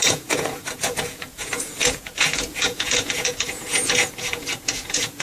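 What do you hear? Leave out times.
A hand turning the metal cap on the underside of a brass water pressure regulator.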